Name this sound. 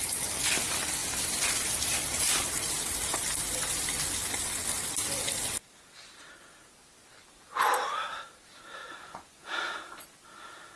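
footsteps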